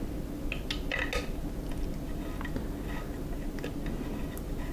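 Light plastic clicks and taps from fingers fitting the volume knob back onto a Blue Yeti microphone's body: a small cluster of clicks about a second in, then a few scattered faint ticks.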